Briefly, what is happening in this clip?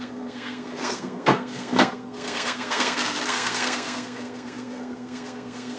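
Kitchen items being cleared off a counter and put away: a few sharp knocks and clicks, with spells of rustling and shuffling in between, over a steady low hum.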